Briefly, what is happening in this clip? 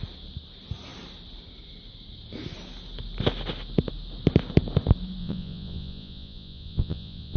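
Scattered sharp clicks and knocks.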